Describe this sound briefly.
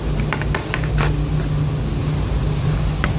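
Small toy motorcycle handled and rolled over wooden boards.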